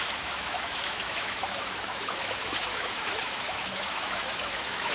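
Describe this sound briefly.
Steady rushing of flowing water, like a stream, with a few faint clicks.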